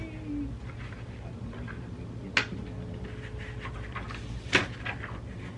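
Two sharp clicks about two seconds apart, with a few softer ticks after the second, as a plastic screen protector film is handled over a tablet's glass. A faint steady hum runs underneath.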